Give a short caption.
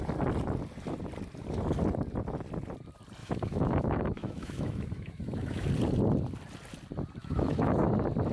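Wind buffeting a phone microphone in uneven surges, over shallow seawater sloshing and lapping.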